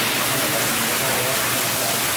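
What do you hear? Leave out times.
Water jet from a pressure-washer wand spraying onto a soaked, soapy oriental rug: a steady hiss and splash, with a low hum underneath.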